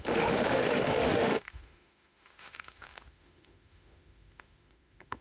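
A loud crunching, crinkling rustle about half a second in, lasting just over a second, followed by a few faint crackles and a single click near the end.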